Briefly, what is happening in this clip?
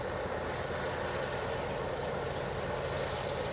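BNSF diesel freight locomotives approaching and passing, engines running steadily under a multi-tone air horn blowing long, long, short, long: the standard signal for a grade crossing. The last blast is the loudest and lower in pitch as the lead locomotive draws alongside.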